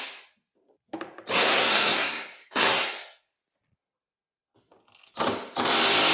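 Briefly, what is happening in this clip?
Power drill running in six bursts.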